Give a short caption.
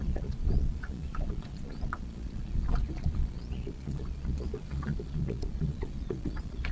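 Rustling and light crackling of a large bundle of cut grass being handled and laid over a wooden roof frame for thatch, in many short irregular crackles. An uneven low rumble runs underneath.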